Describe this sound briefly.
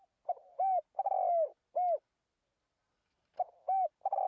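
Spotted dove cooing.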